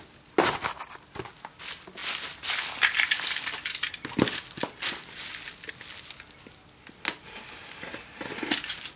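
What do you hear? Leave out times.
Plastic bubble wrap and packaging crinkling and rustling while a small cardboard box is handled and cut open with a utility knife: irregular crackles and clicks, with two sharp knocks among them.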